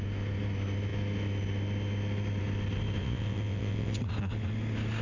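Triumph Street Triple's inline three-cylinder engine running at a steady cruise, one unchanging note under a haze of wind and road noise.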